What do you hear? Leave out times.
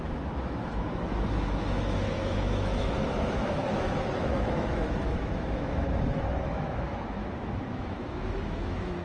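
Road traffic noise.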